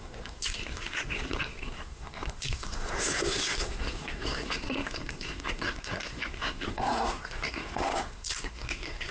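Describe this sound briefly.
Close-miked chewing of chicken piccata and angel hair pasta, with sharp clicks now and then from a metal fork on a wooden board.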